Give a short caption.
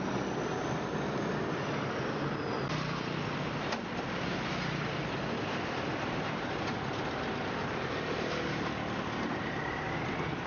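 Steady, loud roadside traffic: container trucks, lorries and motorbikes passing close by, engines and tyres running without a break.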